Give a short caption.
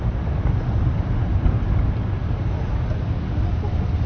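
Aerial firework shells bursting at a distance.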